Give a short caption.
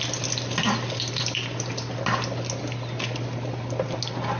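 Dried guajillo chiles frying in hot oil in a nonstick skillet, a steady sizzle. Metal tongs click and scrape against the pan a dozen or so times as the chiles are turned and lifted out. A steady low hum runs underneath.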